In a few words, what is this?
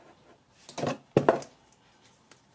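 puzzle cube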